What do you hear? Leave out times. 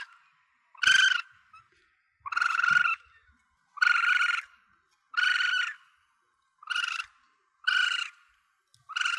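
Young Asian palm civet (musang pandan) calling over and over.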